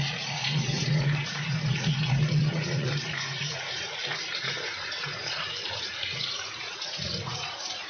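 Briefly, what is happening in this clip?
Chicken, tomato and onion sizzling in oil in a wok: a steady frying hiss.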